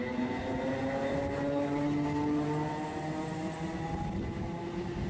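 Greater Anglia Class 317 electric multiple unit accelerating away, its traction whine of several tones rising slowly in pitch over the rumble of the wheels on the rails.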